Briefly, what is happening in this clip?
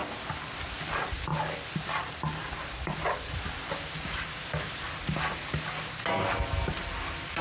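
Vegetables sizzling in a large metal pan while a metal spatula scrapes and clanks against the pan, stir-frying shredded cabbage and vegetables in sauce.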